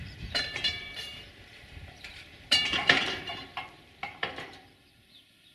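Freight train wagons rolling slowly over rail joints: pairs of sharp metallic clanks that ring, one pair every second or two, over a low rumble. The loudest pair comes about two and a half seconds in, and the clanks and rumble fade out about four and a half seconds in.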